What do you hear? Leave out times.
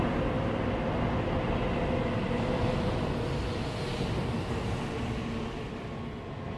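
Tokaido Shinkansen train pulling into the platform and slowing to stop.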